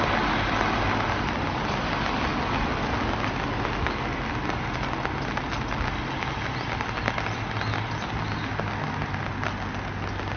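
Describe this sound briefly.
Outdoor street background noise: a steady hum of traffic.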